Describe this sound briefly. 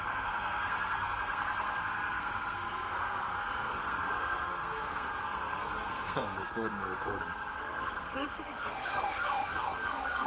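Police vehicle siren sounding close by over crowd noise.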